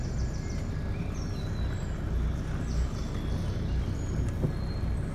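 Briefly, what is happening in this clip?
Motor cruiser's engine running steadily under way, a low drone, with short high bird chirps above it.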